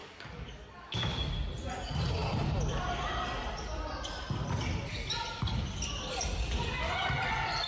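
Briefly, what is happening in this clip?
Volleyball being struck during rallies in a large gymnasium: sharp slaps of hands on the ball, with players' voices calling and shouting around them.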